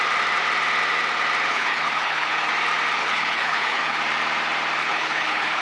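Piper PA-28 light aircraft's piston engine and propeller droning steadily in flight, heard inside the cockpit as a constant drone with a few steady tones.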